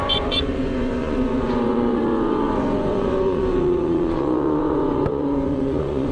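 Sport motorcycle's engine heard from on board, its note falling slowly and steadily as the bike rolls off and slows, over a low rushing rumble. Three short high beeps sound just after the start.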